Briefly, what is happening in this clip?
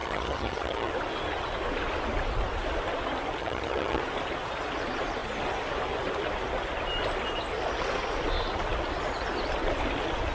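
Steady wash of rippling river water.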